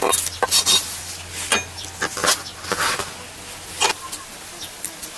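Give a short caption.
Hands handling fresh leafy greens: quiet rustling and light clicks as stems and leaves are moved and picked into a plastic basket.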